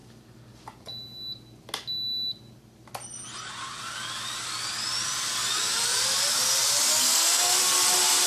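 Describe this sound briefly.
Micro electric RC helicopter's motor and rotor.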